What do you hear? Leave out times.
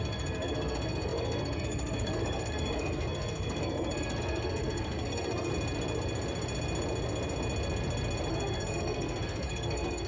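Saxby-type level-crossing bells ringing continuously while a CSR Mitsubishi electric multiple-unit train passes.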